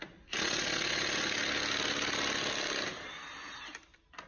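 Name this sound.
impact wrench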